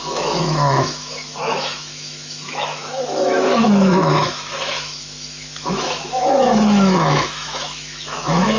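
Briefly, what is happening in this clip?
Lion roaring: a bout of long, loud moaning roars that fall in pitch.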